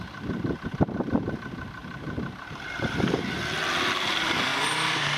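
Jeep Grand Cherokee engine running as the SUV crawls over rough sandy ground, with scattered thumps in the first half. From about three seconds in it revs up, rising in pitch under a growing rush of noise, and cuts off suddenly near the end.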